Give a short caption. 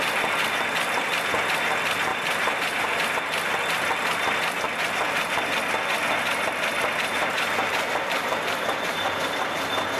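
Automatic window envelope patching machine running: a loud, steady mechanical clatter of rapid strokes, with a thin high whine.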